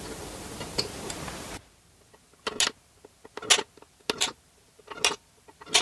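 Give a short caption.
Pencil scratching marks along a steel ruler on an aluminium plate.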